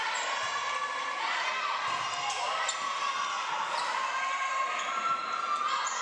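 Indoor volleyball rally on a hardwood gym floor: the ball being struck, sneakers squeaking and a crowd shouting and cheering, echoing around the gymnasium.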